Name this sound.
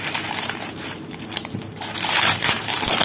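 plastic bag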